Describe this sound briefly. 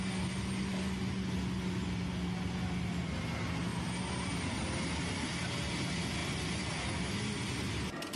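Industrial crusher machine running under load.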